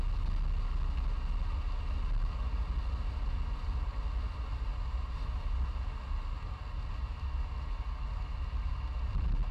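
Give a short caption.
Classic Fiat 500's air-cooled two-cylinder engine running steadily while the car is driven, a deep, even drone that hardly changes.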